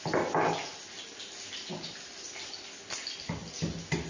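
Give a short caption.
Stone mortar and pestle pounding.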